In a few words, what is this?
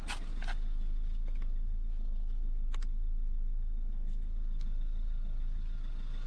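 car engine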